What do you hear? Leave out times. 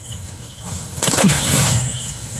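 Night insects chirping in a steady, evenly repeating pattern.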